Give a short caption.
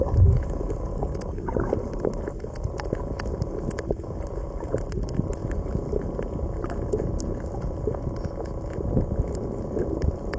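Muffled underwater sound picked up by a camera in a waterproof housing near the surface.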